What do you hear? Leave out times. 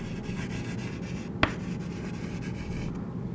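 Chalk writing on a chalkboard.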